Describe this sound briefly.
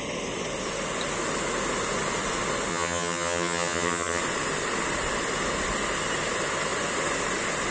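Steady rushing background noise, even and unchanging, with no distinct clicks or other events.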